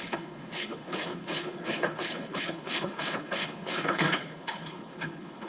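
Hand ratchet clicking, about three clicks a second, as it tightens a nut onto a newly fitted lower ball joint's stud.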